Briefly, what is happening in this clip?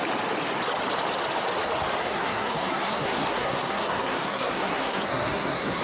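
Small mountain stream running over boulders in little cascades: a steady rush of water.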